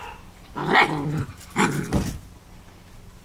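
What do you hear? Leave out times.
Entlebucher Mountain Dog puppies barking in play.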